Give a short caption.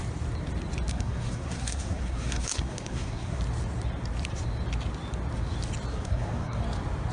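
Small wire cutters clicking and snipping a few times at the crimped steel top of an 18650 cell can, faint against a steady low background hum.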